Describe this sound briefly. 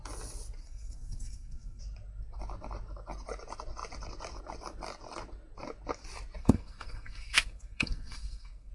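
Stiff embossed cardstock being handled, slid and scraped on a hard desk top.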